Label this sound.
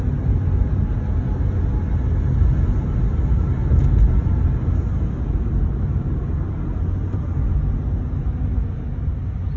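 vehicle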